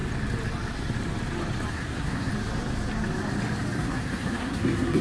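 Outdoor city street ambience: a steady low rumble of traffic with people talking, the voices getting louder near the end.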